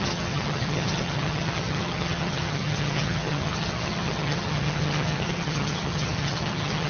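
Steady rain falling on wet grass, puddles and a concrete pad, with a dense patter of individual drops and a low rumble underneath.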